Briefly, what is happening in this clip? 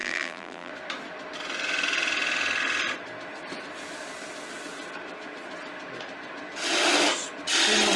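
Hand turning tool cutting a spinning pine table leg on a wood lathe.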